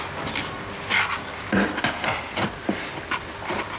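Fingers brushing and tapping over a stack of rough, grainy boards: a string of short scrapes and knocks, the sharpest just under two seconds in.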